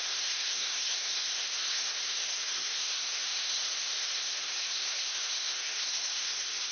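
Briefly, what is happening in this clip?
Compressed air hissing out of an air compressor's tank as its pressure is released: a loud, steady hiss.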